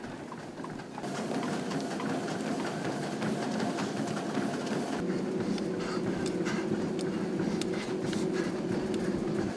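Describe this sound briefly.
Treadmills running, with footfalls on the moving belts over a steady rumble.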